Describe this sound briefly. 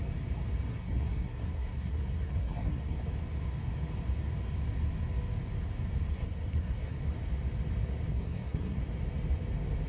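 Steady low rumble inside an NSB Class 72 electric multiple unit under way, the running gear and motors making an even drone with no change in pitch.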